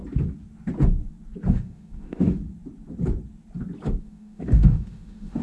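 A regular series of dull knocks, about one every three-quarters of a second, eight in all.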